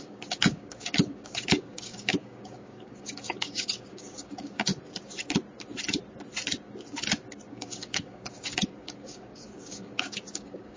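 A stack of shiny foil hockey trading cards being flipped through one at a time in the hands: a run of short, crisp card-on-card slides and flicks, a few a second.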